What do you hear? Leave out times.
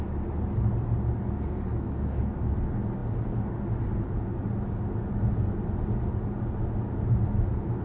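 Inside the cabin of a 2023 Opel Grandland GSe plug-in hybrid.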